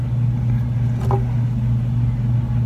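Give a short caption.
A steady low hum that doesn't change.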